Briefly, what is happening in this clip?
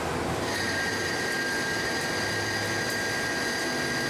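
Haas ST30 CNC lathe cutting a metal cylinder: a steady high-pitched squealing whine from the cut and spindle over a dense hiss.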